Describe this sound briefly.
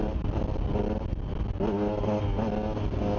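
KTM 125 two-stroke motard engine revving hard while the bike is held up on its back wheel in wheelies. Its pitch climbs and drops again and again as the throttle is worked.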